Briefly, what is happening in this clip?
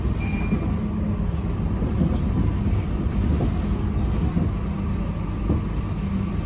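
Cabin sound of a Scania K230UB city bus on the move: its nine-litre five-cylinder diesel engine and road rumble running steadily.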